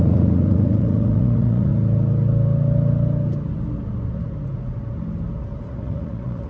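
2019 Dodge Challenger R/T's 5.7-litre Hemi V8 pulling hard under acceleration, its pitch rising slowly, then falling back to a quieter, lower drone about three and a half seconds in.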